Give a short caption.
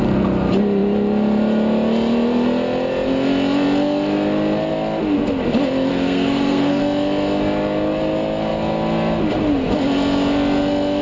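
Porsche 911 race car's 3.8-litre flat-six heard from inside the cabin, pulling hard through the gears.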